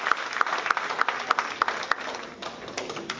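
Audience applauding after a lecture, a dense patter of many hands clapping that thins and dies away over the last second or so.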